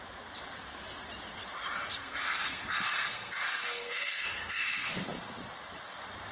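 Parakeet giving a quick run of about five harsh squawks, the last the loudest.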